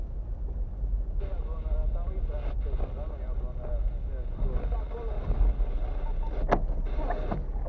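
Car interior road noise while driving slowly over a rough unpaved road: a steady low rumble. Near the end come sharp knocks as the windscreen wipers come on.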